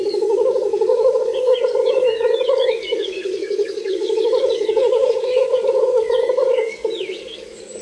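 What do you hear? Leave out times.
A dense chorus of frogs, many rapid low trills overlapping without a break, with several birds chirping and singing over it.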